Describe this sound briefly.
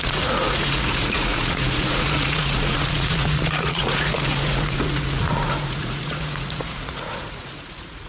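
Mountain bike ride on a forest trail heard from the bike-mounted camera.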